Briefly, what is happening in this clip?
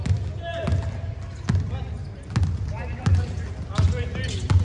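A basketball being dribbled on an indoor court floor.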